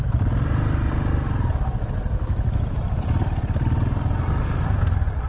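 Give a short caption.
Motorcycle engine running steadily on the move, with constant road and wind noise.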